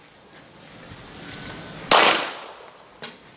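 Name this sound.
handgun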